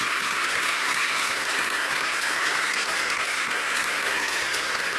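Audience applauding: many people clapping together, steady and sustained.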